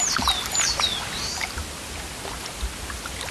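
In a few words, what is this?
boat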